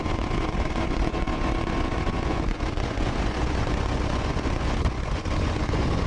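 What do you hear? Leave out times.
Motorcycle engine running at a steady speed while riding, over a constant rush of road and wind noise.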